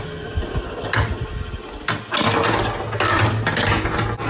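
Plastic marbles rolling and clattering through a VTech plastic marble run, in irregular runs of sharp clicks and rattles. A low steady hum comes in about two seconds in.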